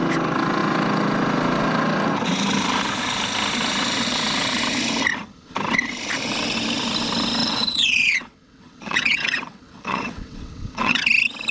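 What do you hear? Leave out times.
A small wood lathe runs with a steady hum while sandpaper is held against the spinning hardwood vase blank.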